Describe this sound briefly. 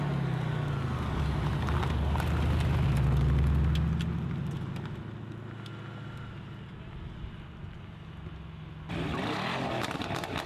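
Mercedes-AMG GT R's twin-turbo V8 running as the car drives past.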